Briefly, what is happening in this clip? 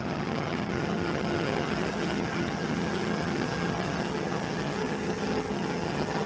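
604 Late Model dirt race car's GM 604 crate small-block V8 running hard at racing speed, heard from inside the car.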